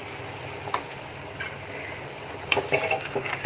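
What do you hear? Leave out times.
Sugar syrup simmering in a steel saucepan with faint scattered pops.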